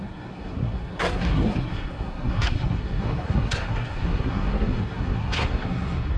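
Four sharp knocks, irregularly spaced about a second apart, over a steady low rumble.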